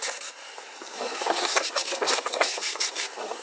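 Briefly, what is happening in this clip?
Irregular clinks and scrapes of small metal motorcycle parts being handled and hooked onto a hanging wire.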